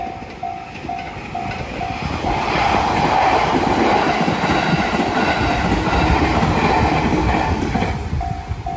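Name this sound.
railroad crossing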